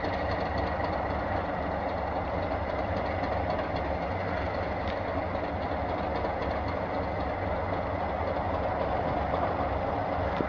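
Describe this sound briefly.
Two Class 37 diesel locomotives idling, their English Electric V12 engines running steadily.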